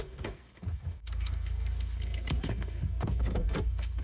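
Steady low rumble inside a car, starting suddenly about a second in, with several sharp clicks and knocks close to the microphone over it.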